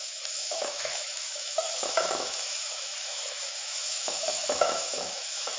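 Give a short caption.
Ginger-garlic paste and sliced onions sizzling in hot oil in a metal pot, stirred with a wooden spatula.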